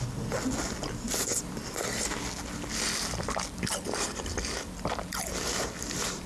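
Close-miked chewing of a bite of watermelon: wet mouth sounds with many small clicks and smacks.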